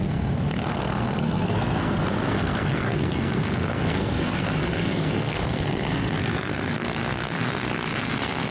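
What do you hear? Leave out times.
Off-road vehicle engines, the quads and three-wheelers of a sand drag, running and revving.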